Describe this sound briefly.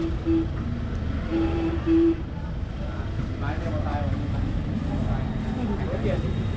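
Street traffic running steadily, a low engine rumble from passing vehicles.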